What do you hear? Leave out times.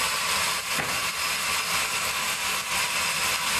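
Vertical band sawmill running as a teak log on its carriage is sawn: a steady, loud mechanical whir and hiss of the blade.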